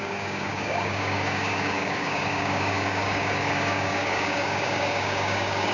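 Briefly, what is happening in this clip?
Transformer oil filtration machine running: its electric motor-driven pumps give a steady hum with a higher whine and hiss, getting louder and quieter by turns.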